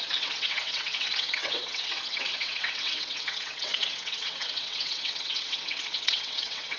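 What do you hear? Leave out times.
Batter-coated chapati pieces deep-frying in hot oil in a steel pan: a steady crackling sizzle.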